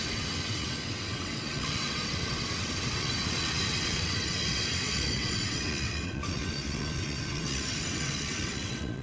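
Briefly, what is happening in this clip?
Loaded double-stack container well cars rolling past, their steel wheels squealing with a high, many-toned screech over a steady rumble.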